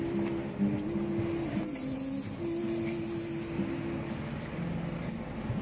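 A PET bottle blow moulding machine running. Pneumatic air hisses in spells and the preform transfer mechanism clicks, over a low hum that shifts in pitch.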